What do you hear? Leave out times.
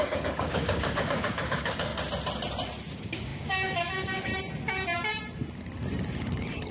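Street traffic noise with vehicle horns honking and heavy engines running.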